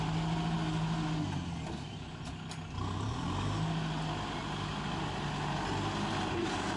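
Kubota farm tractor's diesel engine running while it pushes soil with its rear blade. The engine note drops away about one and a half seconds in and comes back up a second later, and there are a couple of short knocks near the end.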